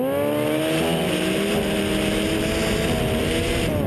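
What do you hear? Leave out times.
Snowmobile engine under way, its pitch rising and falling again and again as the throttle is opened and eased across the snow.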